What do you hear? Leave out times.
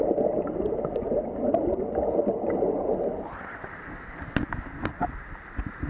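Rushing waterfall stream heard with the action camera's microphone under the water: muffled gurgling and bubbling.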